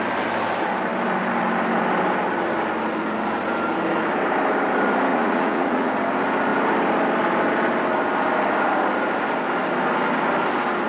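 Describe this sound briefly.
Tatra 813 heavy off-road truck's engine running with a steady drone as the truck drives through mud and grass.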